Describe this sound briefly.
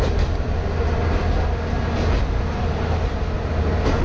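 Diesel railcar of the non-electrified Kanto Railway Ryugasaki Line running along the line, heard from inside at the front of the car: a steady low engine drone mixed with wheel and rail noise, with a few faint clicks.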